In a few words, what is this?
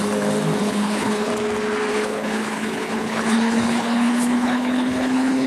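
car engine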